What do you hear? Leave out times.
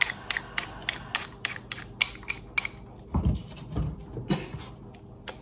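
Y-shaped vegetable peeler scraping down a carrot in short repeated strokes, shaving off ribbons.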